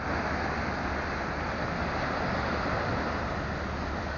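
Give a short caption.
Steady rushing seaside ambience with a constant low rumble.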